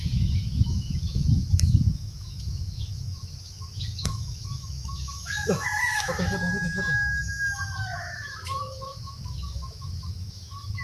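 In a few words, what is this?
rooster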